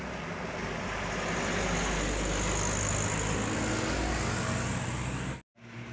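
Sugarcane haul truck approaching and passing at speed: engine and tyre noise build to a loud peak and then ease off as it goes away. Near the end the sound cuts off abruptly, and a second truck's engine takes over, running steadily.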